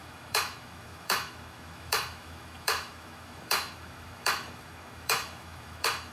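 Wind-up pendulum metronome ticking steadily, a sharp click on each swing of its pendulum, a little faster than one tick a second.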